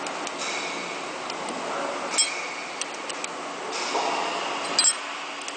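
Small metal clicks and clinks as a hand tool is worked against the steel body of a hydraulic lathe chuck, with patches of cloth rubbing over the metal, over a faint steady hum.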